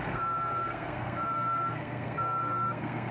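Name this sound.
backup alarm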